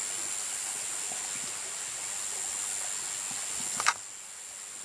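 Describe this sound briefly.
Night-time outdoor ambience dominated by a steady high-pitched insect chorus over a faint background hiss, broken by two brief clicks where the recording is cut.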